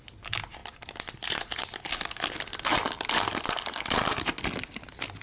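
Foil wrapper of a Panini Prizm basketball card pack being crinkled and torn open by hand, a dense crackling that is loudest a little past the middle.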